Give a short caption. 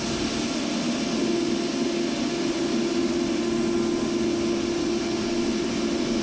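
Plasma cutter cutting rusted steel: a steady, loud hiss with a humming tone underneath.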